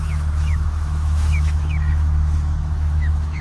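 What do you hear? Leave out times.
Ducklings peeping.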